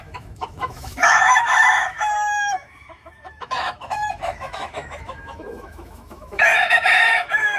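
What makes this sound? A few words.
rooster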